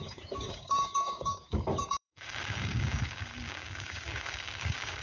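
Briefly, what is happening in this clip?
Pigs grunting and calling while they feed at a wooden trough, among short repeated tonal notes and clicks.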